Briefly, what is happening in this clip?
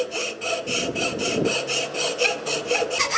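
Steel hand file rasping along a wooden shovel handle in quick repeated strokes.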